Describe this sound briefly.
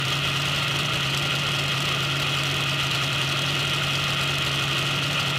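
An A/Fuel dragster's nitro-burning V8 idling loudly and steadily.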